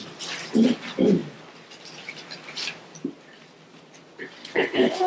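Thin Bible pages rustling as they are leafed through, in irregular spells. Coughing begins just at the end.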